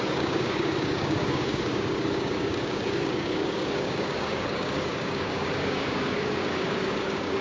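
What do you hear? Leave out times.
CNG-converted Volkswagen Vento's 1.2 TSI four-cylinder turbo petrol engine idling steadily, heard from over the open engine bay.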